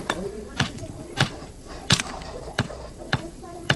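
A hammer striking stone in steady, evenly spaced blows, about seven in four seconds, each sharp with a brief ring: a stonemason dressing stone. Faint voices murmur behind.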